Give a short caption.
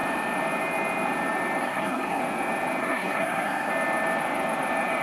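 McDonnell Douglas MD-82's two rear-mounted Pratt & Whitney JT8D turbofans running as the airliner taxis, a steady jet whine over a rushing rumble.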